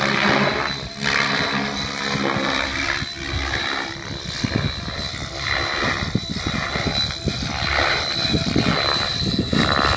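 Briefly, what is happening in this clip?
Align T-Rex 700E electric radio-controlled helicopter flying at a distance, its rotor and motor sound swelling and fading as it moves, with a faint steady high whine.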